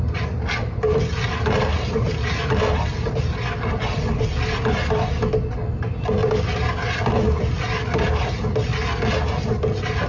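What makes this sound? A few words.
spoon in pot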